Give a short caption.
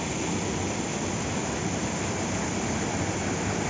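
Waterfall's steady rush as water pours onto rocks close by.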